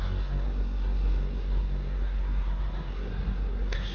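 Steady low hum inside the cabin of a 2016 Jeep Grand Cherokee with its six-cylinder engine idling.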